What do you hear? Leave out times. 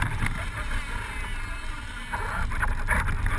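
Onboard sound of a Traxxas Rustler VXL RC truck driving over pavement and gravel. There is a steady rumble and rattle from the tyres and chassis, and the brushless motor's whine rises and falls with speed.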